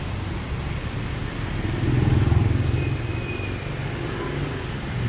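Motorbike engines and street traffic: a steady low rumble that swells about one and a half seconds in and again near the end.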